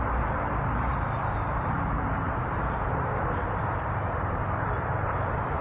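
Steady rushing outdoor background noise with no distinct event.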